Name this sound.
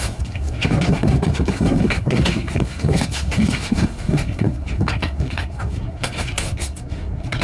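trowel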